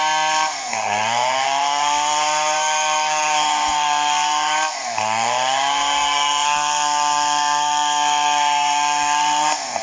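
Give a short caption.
Stihl 070 two-stroke chainsaw ripping lengthwise through a teak log at high revs.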